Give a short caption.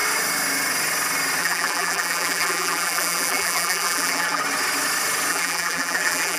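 Homemade table saw running, its blade cutting into a board held on end to form a tenon.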